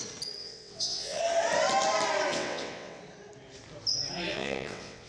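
Young people moving about a sports hall, their voices echoing, with a long shout about one and a half seconds in. Sneakers squeak and feet thud on the hard floor.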